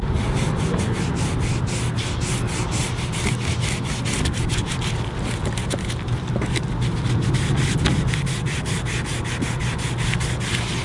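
Microfiber towel rubbing trim restorer into the plastic cowl trim below a windshield, in quick repeated wiping strokes. Near the end this gives way to a car engine idling.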